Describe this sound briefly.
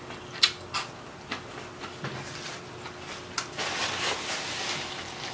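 Close-miked eating sounds: a mouthful of rice vermicelli noodles with grilled pork and raw vegetables being chewed, with scattered soft wet mouth clicks.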